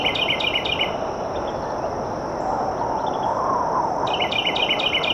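Outdoor insect chorus of crickets: quick chirping at about four pulses a second that stops about half a second in and starts again near the end, over a steady high-pitched trill and a low hiss.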